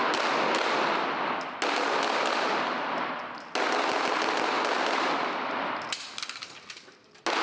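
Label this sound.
gunfire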